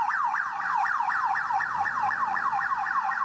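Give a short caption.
Sirens of a police motorcycle and an ambulance on an emergency run.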